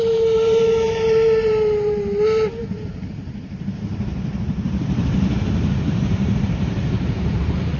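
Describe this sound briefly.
Steam locomotive whistles on a double-headed steam train (DR class 23 and class 01.10 locomotives) sound three long blasts, the third lower in pitch, over the train's rumble. Afterwards the passenger coaches roll past with a steady rumble.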